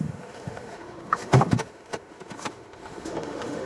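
Suzuki Ignis tailgate being opened: a cluster of sharp clicks and knocks about one and a half seconds in as the latch releases and the hatch lifts, then a few lighter clinks of tools being handled in a toolbox in the boot.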